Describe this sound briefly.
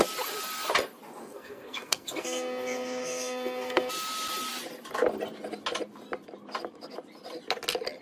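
Pencil scratching on pine as a beam is marked out against a steel square, with clicks and knocks of the square and the boards being handled, in short broken bursts.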